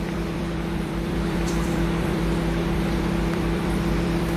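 Steady low electrical hum over a faint hiss, with no change in level.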